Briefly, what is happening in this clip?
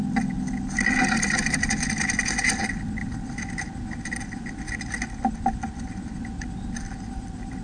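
Blue tit moving about inside a wooden nest box, working the moss and grass of its nest: bursts of sharp clicks and scratches.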